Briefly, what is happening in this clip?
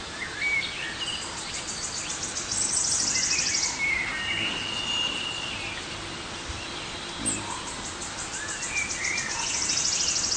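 Forest ambience from a nature-sounds relaxation app: scattered birdsong chirps and whistles over a soft background.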